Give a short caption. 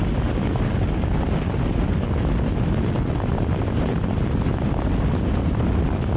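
Steady rush of wind and tyre noise picked up by a camera mounted on the outside of a car driving at highway speed.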